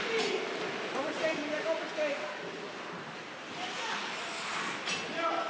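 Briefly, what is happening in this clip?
Many voices calling and chattering at once in an echoing ice arena, with no single voice standing out, and a few sharp knocks.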